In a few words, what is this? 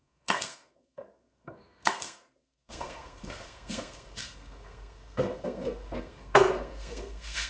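nail gun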